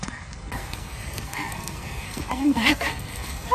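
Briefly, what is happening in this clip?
Footsteps of trail runners climbing stone steps on a forest trail: a steady run of short footfalls.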